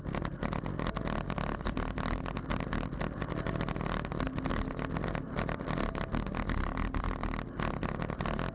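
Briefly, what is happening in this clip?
Wind and road noise on a bicycle-mounted camera while riding: a loud, steady rumble with constant fine rattling from the bike over the road surface.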